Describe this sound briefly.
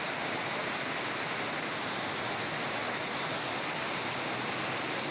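Rain falling steadily, a continuous even hiss with no breaks.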